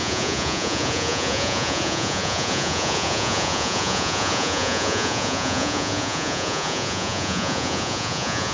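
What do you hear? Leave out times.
Steady rushing of falling and splashing water from the ride's cave waterfalls, with faint wavering tones beneath it.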